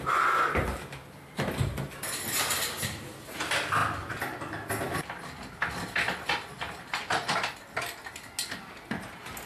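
Irregular footsteps and knocks on a staircase and in a house, with a door being handled near the end.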